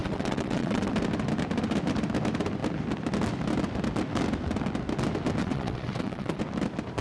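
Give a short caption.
Fireworks display: aerial shells and ground fountains going off in a rapid, unbroken barrage of bangs and crackle.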